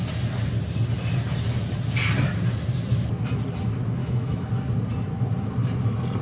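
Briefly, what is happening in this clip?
Steady low rumble of room noise, with a few sharp clinks of tableware scattered through it, like a ceramic spoon knocking a soup bowl.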